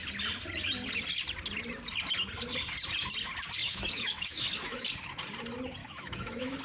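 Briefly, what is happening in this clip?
A flock of budgerigars chattering continuously: a dense, overlapping mix of chirps, squawks and warbling calls.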